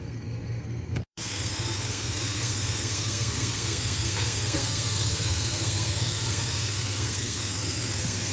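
Steady hiss from a dough-sealed pot of mutton cooking on a gas burner at medium-low flame, with a low hum underneath; it starts after a short break about a second in.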